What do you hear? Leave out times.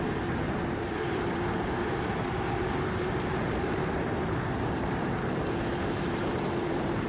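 KTM Duke 250's single-cylinder engine running at a steady cruise, its note rising and falling only slightly, under a dense rush of wind and road noise.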